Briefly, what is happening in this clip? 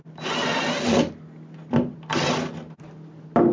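Cordless drill-driver running in several short bursts, with a whine that rises and falls, as it backs out and drills out the screws holding wooden cleats to a lid.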